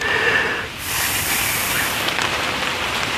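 A ferrocerium rod scraped sharply a few times with a striker, throwing a shower of sparks onto tinder, followed by two long hissing puffs of breath blown on the smouldering tinder. Light rain pattering steadily underneath.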